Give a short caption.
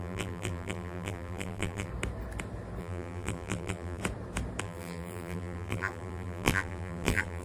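Metal (nickel-plated alloy) stylus tip on an Apple Pencil tapping and scratching across a tablet's glass screen while writing and drawing lines: a string of faint, quick ticks.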